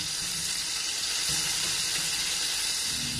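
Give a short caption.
Steaks sizzling in hot olive oil and butter in a frying pan.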